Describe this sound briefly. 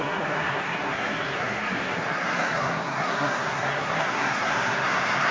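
Piper J3 Cub's engine droning steadily in the distance as the plane climbs away, heard under a steady rushing noise.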